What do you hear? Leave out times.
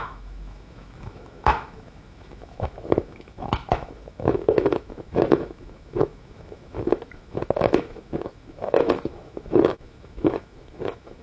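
A person biting into a block of sawn chalk topped with a layer of Turkestan paste.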